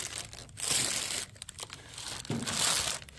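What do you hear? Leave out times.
Shipping packaging crumpling and crinkling as a boxed car hood is unpacked, a long run of rustles and scrapes with louder surges.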